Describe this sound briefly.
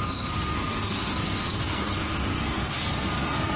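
Steady machinery drone and hiss with a constant high whine, from the dip tank's equipment or the shop's ventilation.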